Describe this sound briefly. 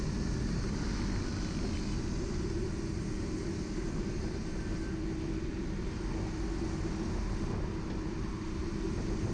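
Wind rushing over the camera's microphone with a small motorcycle engine running steadily at road speed, a low rumble throughout.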